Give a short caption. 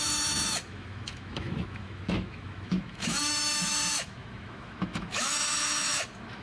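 Cordless drill-driver backing out small screws from a mini PC's metal case.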